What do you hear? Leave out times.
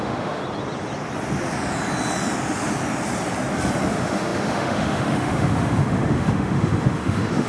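Steady wind rumble on the microphone.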